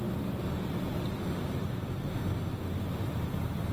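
Steady low rumble of a car running, heard from inside its cabin: engine and road noise with no distinct events.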